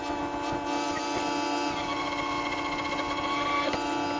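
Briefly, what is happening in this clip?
Electric angle grinder grinding 2-inch square steel tubing, heard only faintly as a steady whine whose pitch wavers slightly under load.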